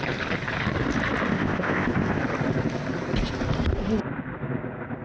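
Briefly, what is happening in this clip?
Heavy rain with rumbling thunder during a thunderstorm.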